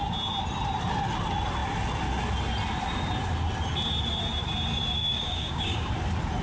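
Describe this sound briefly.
Road traffic heard from a moving two-wheeler: steady engine rumble and road noise.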